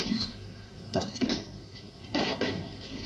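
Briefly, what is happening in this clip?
Metal ladle stirring thick khichuri in an aluminium pot, knocking against the pot several times at uneven intervals and scraping through the rice and lentils between the knocks.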